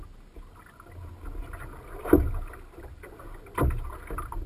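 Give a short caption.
Choppy lake water lapping and splashing against the hull of a small boat.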